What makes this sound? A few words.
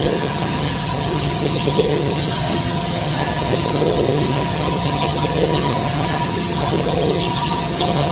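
pigeon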